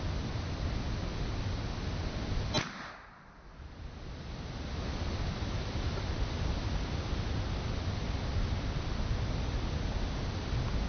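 A single sharp gunshot about two seconds in, over a steady rushing noise. The sound drops away for about a second after the shot, then the rushing comes back.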